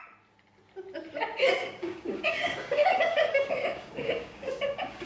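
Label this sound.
laughter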